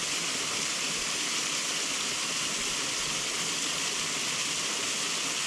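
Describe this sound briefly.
Steady rush of a small waterfall pouring into a mountain-stream plunge pool, with the stream's water running over the rocks below it.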